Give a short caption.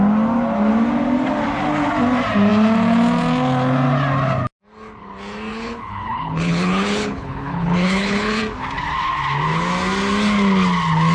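Drift cars at speed: engines revving up and down again and again with tires squealing and skidding.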